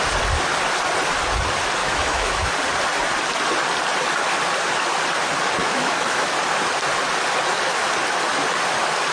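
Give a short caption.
Shallow creek running steadily over a stony bed, a constant rushing hiss.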